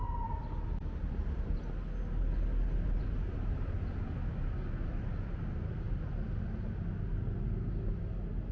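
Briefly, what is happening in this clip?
A siren sounding one long steady tone that slowly sinks in pitch.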